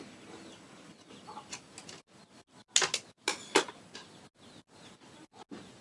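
A few sharp clicks and knocks from wires and connectors being handled inside an open metal amplifier chassis, loudest in a quick cluster just past the middle.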